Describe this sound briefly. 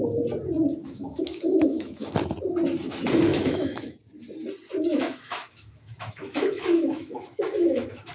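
A flock of domestic pigeons cooing continuously, many throaty calls overlapping, with a few brief scuffing noises.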